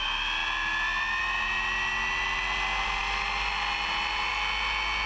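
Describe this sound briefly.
Arrma Typhon 6S electric RC buggy heard from its onboard camera at speed.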